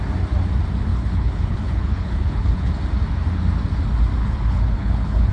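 Steady low rumble of outdoor ambient noise with no distinct events: the background noise that is being measured, at about 52 dB, before a stationary exhaust noise test.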